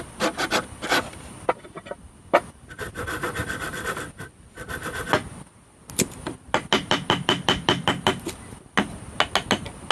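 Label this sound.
hammer and chisel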